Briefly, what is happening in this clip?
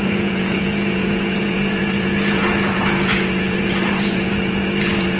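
A steady low hum, a few fixed tones from a running motor or appliance, with a few faint light scuffs.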